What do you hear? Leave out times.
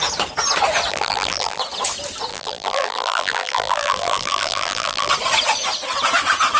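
Chickens clucking in short, scattered calls over a steady high-pitched drone.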